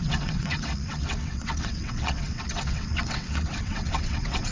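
Outdoor river-and-forest ambience: irregular sharp clicks over a low rumble, with a faint steady high drone and a short high whistle near the end.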